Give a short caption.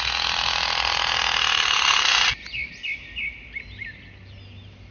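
Small electric motor and plastic gearbox of a toy truck whirring in long spells.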